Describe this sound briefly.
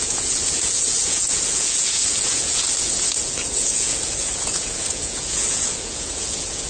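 Tall grass and weeds rustling and crackling as someone pushes through them on foot, with short snaps of stems among an uneven hiss of leaves.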